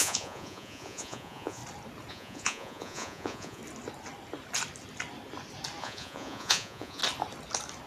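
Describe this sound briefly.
Close-miked eating sounds of a man chewing instant noodles and sausage.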